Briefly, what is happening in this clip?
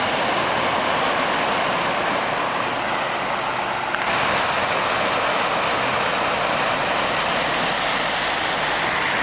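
Floodwater rushing across a road while vehicles drive through it, their wheels throwing up splashing spray; the wash swells several times as vehicles pass.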